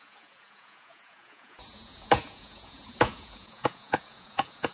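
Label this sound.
chopping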